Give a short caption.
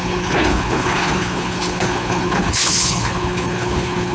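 McNeilus rear-loader garbage truck's engine running steadily while carts and trash clank and thud into the hopper.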